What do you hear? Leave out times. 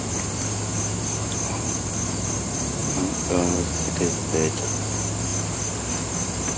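Insects chirping in a steady, fast, even high-pitched pulse, over a low steady hum.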